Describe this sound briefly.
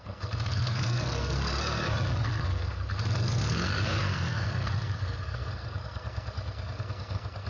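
2017 Hero Glamour FI's 125 cc single-cylinder four-stroke engine heard at the exhaust outlet, revved again and again with short throttle blips that rise in pitch and fall back toward idle between them.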